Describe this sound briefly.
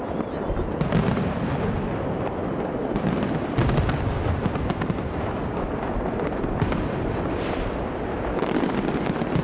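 Aerial fireworks display going off without pause: a continuous rumble of overlapping bangs, with many sharp cracks following one another in quick succession.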